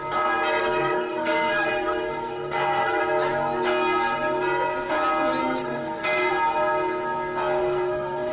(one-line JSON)
{"title": "l'isle sur la sorgue, rue de la republic, church bells", "date": "2011-08-23 10:35:00", "description": "At the the weekly sunday market in one of the small alleys of the village. The noon church bells of the old cathedral.\ninternational village scapes - topographic field recordings and social ambiences", "latitude": "43.92", "longitude": "5.05", "altitude": "65", "timezone": "Europe/Paris"}